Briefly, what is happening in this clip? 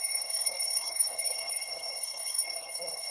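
A bell ringing without a break, with several high, steady ringing tones.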